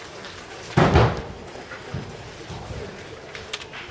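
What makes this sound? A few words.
thud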